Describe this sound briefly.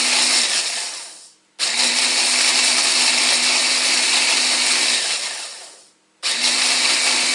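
Hand blender with a chopper bowl grinding dry, toasted sandwich-bread slices into breadcrumbs. It runs in five pulses.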